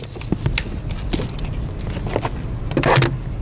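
Hands fitting a high-pressure fuel pump onto the engine, metal parts clicking, knocking and rubbing, with a louder clatter about two and a half seconds in.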